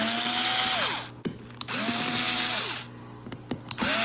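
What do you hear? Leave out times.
Cordless drill driving the screws of a beadlock ring into an RC monster-truck wheel, one screw at a time.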